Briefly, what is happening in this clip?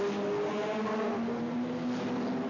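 A field of GT race cars, among them Porsche 911 GT3 Cup cars and an Audi R8 LMS, pulling away one after another and accelerating past at full throttle, their engine notes overlapping and rising through the gears.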